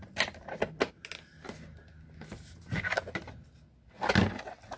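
Hard plastic hobby-knife kit case being handled: scattered clicks and rattles of its latch and the loose tools inside, with one sharper knock about four seconds in.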